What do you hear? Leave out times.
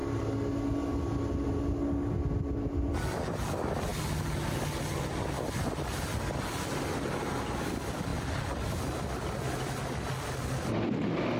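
Outboard motors running steadily at speed, with wind and water noise on the microphone.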